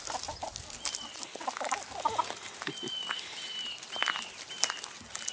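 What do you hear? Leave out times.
A flock of hens clucking softly as they peck at scattered feed on the ground, with many sharp clicks.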